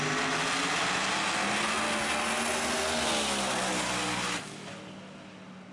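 Two no-prep drag race cars launching off the line at full throttle, engine pitch rising and falling. The loud engine sound cuts off abruptly a little over halfway through, leaving a fainter, steady engine drone.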